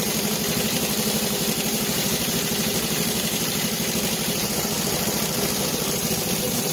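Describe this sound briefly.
Pneumatic impact wrench on a semi-trailer wheel's lug nuts, running in one long steady hammering burst to loosen them.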